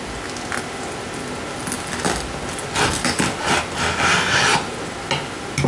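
Chef's knife sawing through a crisp, pan-fried egg-dipped bread sandwich on a wooden cutting board: crackly crunching of the toasted crust and the blade scraping the board, starting about two seconds in and lasting a few seconds, then a few sharp clicks near the end.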